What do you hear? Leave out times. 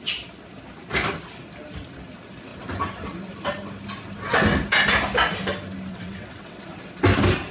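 Scattered knocks and clanks of pots, pans and lids being moved about while searching for a wok lid.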